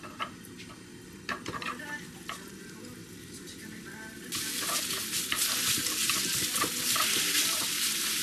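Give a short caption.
Food frying in a pan with clicks of stirring.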